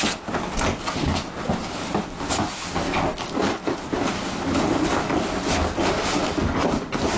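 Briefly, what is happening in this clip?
Cardboard shipping box being opened by hand: a box cutter slitting the tape.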